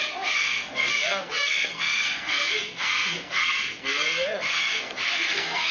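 A high-pitched pulsing sound repeating steadily about twice a second, with voices murmuring underneath.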